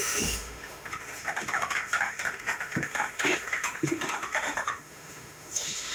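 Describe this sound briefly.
Kitchen tap running hot water into a plastic container while a whisk clicks and scrapes against its sides.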